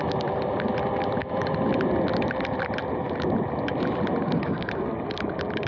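Electric dirt bike riding on wet pavement: a steady motor whine over the hiss of the tyres and the rushing wind. Frequent sharp, irregular ticks of raindrops hitting the camera run over it.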